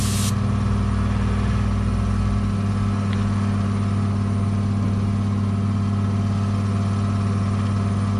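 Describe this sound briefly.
Steady hiss of compressed air, broken by a few short gaps, as from a spray gun being triggered.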